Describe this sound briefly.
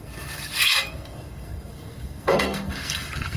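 Metal trowel scraping and smoothing wet cement mortar to patch the gap around a pipe through a wall.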